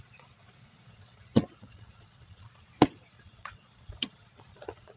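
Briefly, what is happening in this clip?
Fish and prawns dropped one by one into a plastic tub as a catch is sorted by hand, each landing with a sharp knock, about seven in all. Insects chirp in short pulsed trills throughout, over a steady high whine.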